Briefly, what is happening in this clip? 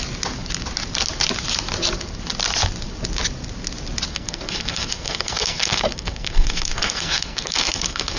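Hands tearing open and crinkling packaging in repeated bursts, with occasional small clicks.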